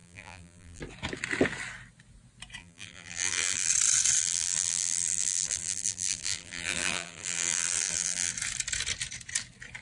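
Craft-knife blade cutting dry, hard bar soap that is scored into a grid, so small cubes crunch and crumble off the bar. A single sharp tap comes about one and a half seconds in, then steady crunchy scraping runs for most of the rest.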